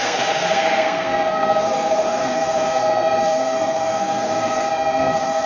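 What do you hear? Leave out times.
Meitetsu electric commuter train pulling slowly into the platform and stopping, with a steady whine from its equipment and a hiss of air.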